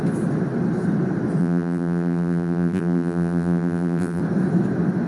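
Steady cabin noise of an airliner in flight: the constant rush of the engines and the air streaming past the fuselage, heard from a window seat.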